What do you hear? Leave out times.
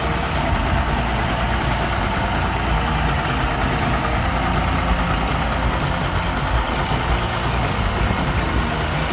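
Fordson Dexta tractor engine running steadily.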